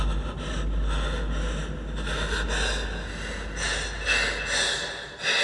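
Fast, heavy frightened breathing and gasps over a low rumbling drone; the drone fades out about four and a half seconds in.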